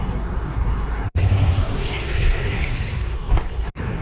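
Wind rumbling on the camera microphone over steady outdoor background noise, cut off twice by brief drops to silence, about a third of the way in and near the end.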